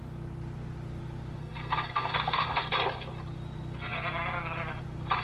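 Bighorn sheep sound clip played through a sound book's small speaker: a quick run of sharp clacks of clashing horns about two seconds in, then one wavering bleat about four seconds in, and more clacks near the end.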